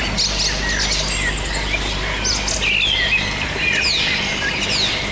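Several small birds chirping and singing in quick, sweeping notes, over a faint steady low hum.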